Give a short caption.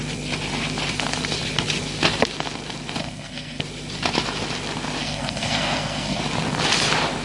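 Reformed gym chalk, made with gel so it crumbles messily, crushed and squeezed by hand in loose chalk powder: soft crunching and crackling.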